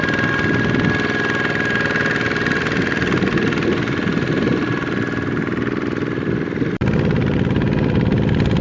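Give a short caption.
Single-cylinder diesel engine of a two-wheel walking tractor running steadily under load while it pulls a loaded trailer through mud.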